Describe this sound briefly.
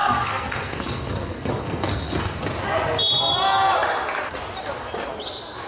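Sounds of a basketball game in a large hall: players' voices calling and shouting, a basketball bouncing on the court, and sharp knocks of play.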